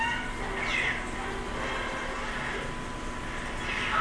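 Steady road and engine noise inside a moving car.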